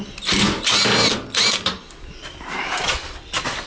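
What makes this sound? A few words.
cordless drill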